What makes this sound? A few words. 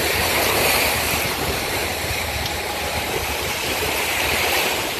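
ocean waves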